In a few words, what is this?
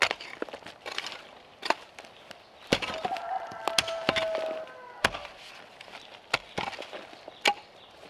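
hoe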